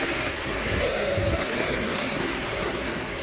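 Small waves washing onto a sandy shore at the water's edge, a steady even rush of calm surf.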